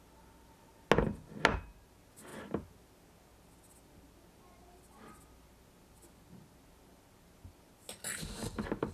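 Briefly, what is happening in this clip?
Sugar being spooned from a glass jar into a glass mixing bowl.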